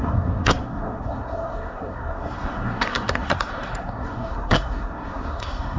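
Two sharp airsoft gun shots about four seconds apart, the first about a second in and the second near the end, with a quick run of lighter clicks between them.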